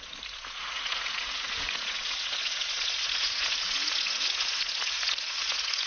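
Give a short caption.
Marinated whole fish frying in oil on a tava: a steady sizzle with fine crackling spatter. The oil spits hard because of the water coming off the fish.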